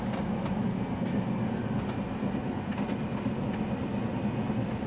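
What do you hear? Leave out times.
Tram running along its track, heard from inside the car.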